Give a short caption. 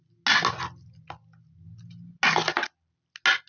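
Two metal spoons scraping and clinking against a ceramic plate as raw chicken pieces are tossed in a thick yogurt-and-spice marinade. The strokes come in short, irregular bursts with silence between them.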